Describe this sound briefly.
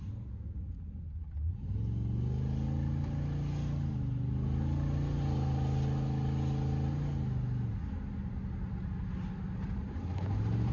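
LS-swapped Chevrolet Camaro Z28's V8 engine pulling under acceleration.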